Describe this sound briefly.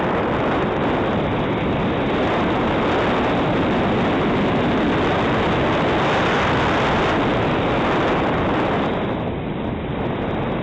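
Wind rushing over a skier's camera microphone on a downhill run, mixed with the hiss of skis on snow.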